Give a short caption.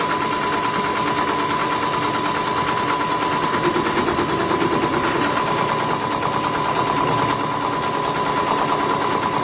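Bernina computerized embroidery machine stitching an applique placement line.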